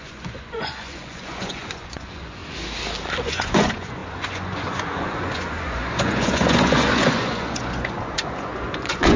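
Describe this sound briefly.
A person handling things in and around a snow-covered car: a run of small clicks and knocks.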